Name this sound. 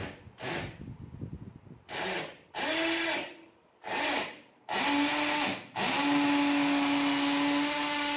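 drill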